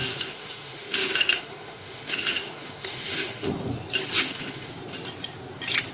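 Washed toor dal (split pigeon peas) being pushed by hand out of a bowl into a pressure cooker: faint, scattered wet scrapes and soft taps of the lentils and fingers against the bowl and the cooker.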